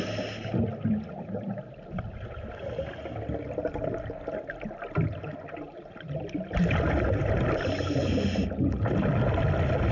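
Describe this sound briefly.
Scuba diver breathing through a regulator, heard underwater.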